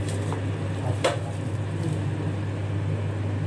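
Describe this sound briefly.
Soaked rice sliding out of a steel vessel into a pot of hot chicken curry, a steady rushing pour over a constant low hum.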